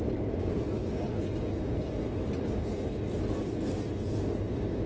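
Steady cabin noise of a jet airliner on descent: a constant low rumble of the wing-mounted turbofan engine and rushing air, heard from a window seat inside the cabin.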